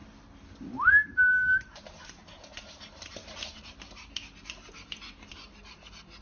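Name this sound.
whistle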